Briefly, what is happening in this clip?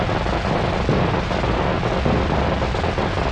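Ground fountain firework spraying sparks with a steady hiss and crackle. Many fireworks bang and pop around it.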